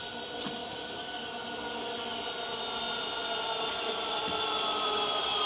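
Zipline trolley pulleys whining along the steel cable as a rider comes in: a steady hum of several tones that grows steadily louder and slowly drops in pitch.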